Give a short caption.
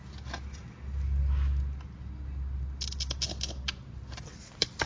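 Glass cutter scoring 1/8-inch window glass.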